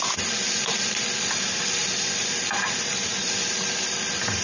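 Raw shrimp sizzling in hot olive oil in a skillet, a steady hiss with a few short clicks and pops as the shrimp are set into the pan.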